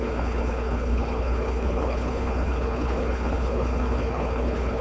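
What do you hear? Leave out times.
Triumph Explorer motorcycle engine running steadily under a rush of riding wind.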